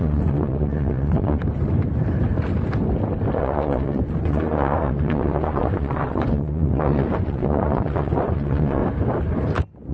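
Wind buffeting a helmet-mounted camera's microphone during a fast mountain-bike descent on a dirt trail, over a steady rumble of tyres on dirt and frequent knocks and rattles from the bike hitting bumps. The sound drops away for a moment near the end.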